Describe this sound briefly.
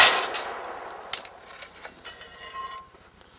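A 5.56×45 M855 rifle shot striking a steel body-armour plate.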